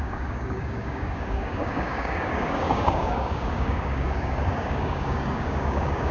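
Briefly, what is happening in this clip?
Outdoor road-traffic noise.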